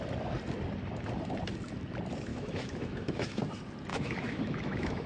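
Wind rumbling on the microphone outdoors, with a few scattered light clicks and knocks from handling.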